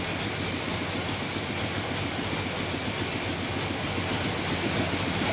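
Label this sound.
sawmill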